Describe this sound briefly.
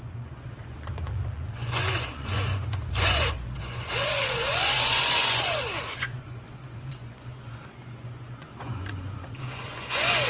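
Cordless power driver spinning out the Torx bolts of a Ford 5R55S transmission solenoid pack, in several short trigger bursts.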